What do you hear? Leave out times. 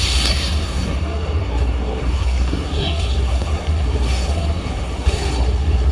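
Union Pacific manifest freight train's tank cars and covered hoppers rolling past, with a steady low rumble of steel wheels on rail. Short high-pitched wheel squeals come and go several times.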